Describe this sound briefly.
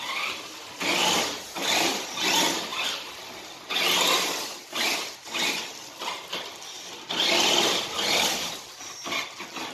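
Toy remote-control monster truck with sellotape-wrapped wheels driven across a tile floor in repeated short bursts of throttle.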